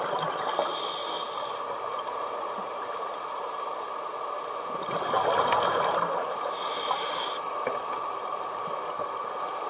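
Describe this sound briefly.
Scuba diver breathing through a regulator, heard underwater.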